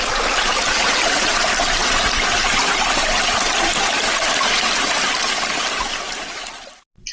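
A steady rushing noise like running water, fading out over the last few seconds, then a brief faint blip.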